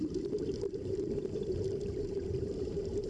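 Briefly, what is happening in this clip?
Underwater sound picked up through a camera housing: a constant steady hum over a low rumble.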